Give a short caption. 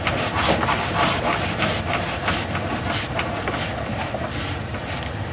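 A sewer inspection camera on its push cable being fed down a sewer line: continuous rubbing and scraping with many small clicks and knocks, and a few louder knocks.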